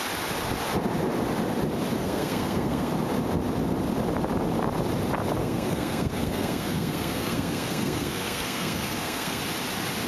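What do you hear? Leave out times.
Steady rush of heavy rain and wind in a thunderstorm.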